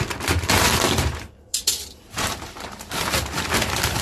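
Plastic sack of wood pellets being cut open with scissors and pulled open by hand: loud crinkling and rustling of the plastic, loudest in the first second and a half, with a short lull before the crinkling goes on.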